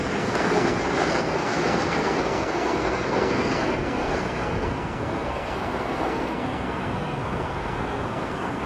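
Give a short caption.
Boeing 787-9 Dreamliner on final approach, its GE GEnx-1B turbofans giving a steady jet rumble and whine.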